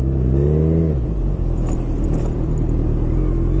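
Motorcycle engine revving up briefly about half a second in, then easing back and running low and steady as the bike rolls slowly.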